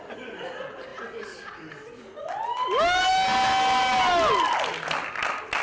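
Audience laughing and reacting. About two seconds in, a loud, high, wailing cry rises, holds for about two seconds and falls away, and clapping follows near the end.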